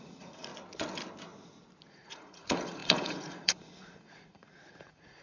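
Wire fence netting being handled, giving a few sharp metallic clicks and rattles: one about half a second in and a cluster about two and a half to three and a half seconds in.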